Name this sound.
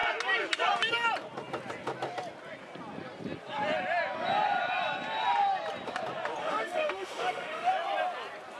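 whistle, voices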